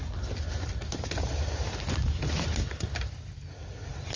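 Boots stepping through soft, wet riverbank mud: a few sharp, irregularly spaced squelching steps over a low rumble.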